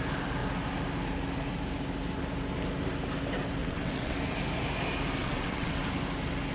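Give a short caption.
EMD GP38-2 diesel locomotives, 16-cylinder two-stroke prime movers, running steadily at low throttle with an even hum as they creep along with a car.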